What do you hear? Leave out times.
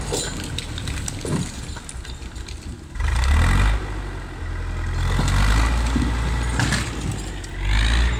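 LKT 80 forestry skidder's diesel engine running with a low drone, mixed with irregular metallic knocks and rattles.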